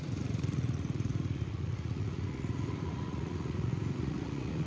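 Busy street traffic below, mostly motorcycles with cars among them, engines running in a steady low din.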